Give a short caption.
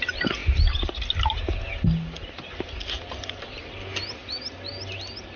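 Small songbird chirping in quick runs of short, hooked notes, repeated several times.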